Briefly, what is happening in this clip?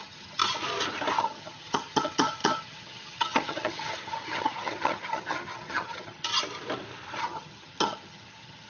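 Metal spatula repeatedly scraping and clattering against an aluminium pot as cauliflower and potatoes are stir-fried in the spice masala, over a steady sizzle of frying.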